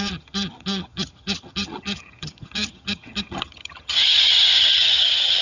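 A quick run of short squirts from a trigger spray bottle of soapy water, about four a second, each with a pitched squeak. About three and a half seconds in, a sudden steady hiss starts: argon gas flowing through the TIG torch's gas lens and leaking out past the Pyrex cup.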